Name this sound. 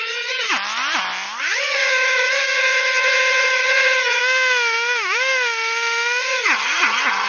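chainsaw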